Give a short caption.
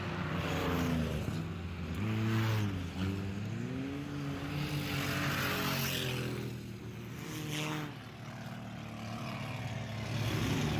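Several four-cylinder enduro race cars running laps on a dirt oval, a steady mix of engines with their pitch rising and falling again and again as individual cars rev through the turn and pass close by, loudest at a handful of close passes.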